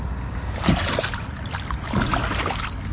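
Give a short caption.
Water lapping and trickling against a kayak hull over a steady low rumble.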